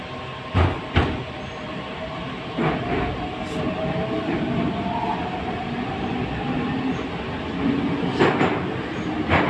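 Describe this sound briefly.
81-722.1 metro car running through a tunnel, heard from inside the car.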